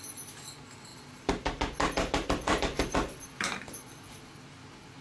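A hand patting quickly on the closed lid of a stamp-positioning platform to press a stamp onto the card: about a dozen sharp taps in under two seconds, starting about one and a half seconds in, then one more knock a little later.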